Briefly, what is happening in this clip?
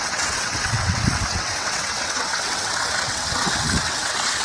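A jet of water splashing steadily into open water, a continuous rushing hiss.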